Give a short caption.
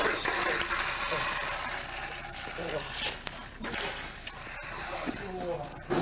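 Young men's voices and laughter without clear words, over steady camcorder tape hiss, with a skateboard knocking and rolling on concrete.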